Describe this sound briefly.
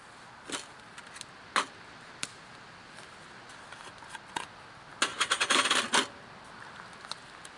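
Metal camp gear clinking and clattering on a steel-topped camp table as a windscreen and a small brass burner are handled and set in place: scattered sharp clicks and knocks, with a few longer rattling bursts.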